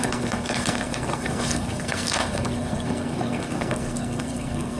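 Plastic pouch of cat treats being handled, crinkling with scattered short crackles for the first couple of seconds, then only a faint rustle.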